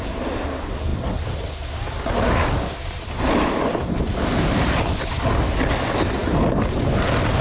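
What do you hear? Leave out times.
Wind rushing over the action camera's microphone as a snowboard slides down a groomed piste, its base and edges scraping over packed, chopped-up snow.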